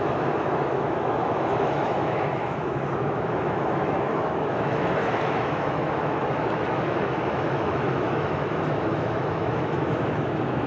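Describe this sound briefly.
Jet airliner engines running, a loud, steady rush of engine noise that swells and eases slightly.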